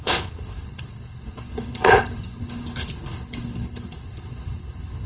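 Handling noises: a sharp click, then a louder knock about one and a half seconds in, followed by a string of faint light ticks and one more click near the end.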